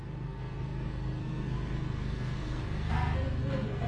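A steady low machine hum, with a person's voice about three seconds in.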